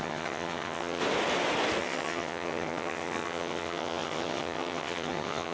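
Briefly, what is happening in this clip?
Sea surf breaking and washing over shoreline rocks, with wind buffeting the microphone.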